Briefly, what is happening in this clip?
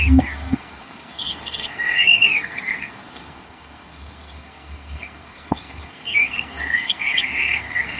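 Birds singing in short twittering phrases of chirps, with quiet pauses between the phrases.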